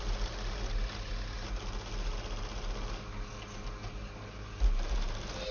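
Low, steady mechanical rumble like a running engine, with a sudden thump a little before four and a half seconds in.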